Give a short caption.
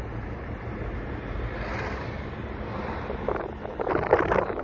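Car cabin road noise while driving.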